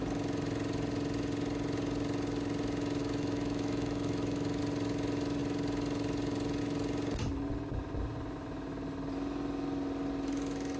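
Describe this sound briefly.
Steady machine-like drone holding one pitch.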